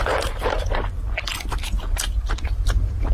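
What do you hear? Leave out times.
Crispy fried fast food being bitten and chewed, a steady run of irregular crunches.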